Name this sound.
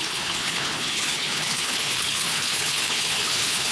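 factory machinery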